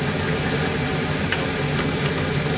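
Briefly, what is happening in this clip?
A frying pan of nimono (vegetables simmering in stock) bubbling steadily at a full boil on a gas stove.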